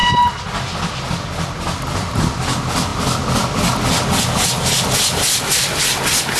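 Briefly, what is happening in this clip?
Steam locomotive approaching at speed.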